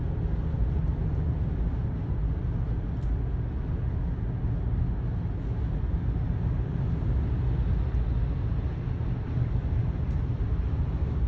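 Steady low rumble of road and wind noise inside a car moving at highway speed.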